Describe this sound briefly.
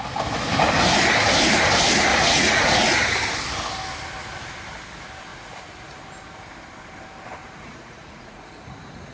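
Electric TER regional passenger train passing at speed.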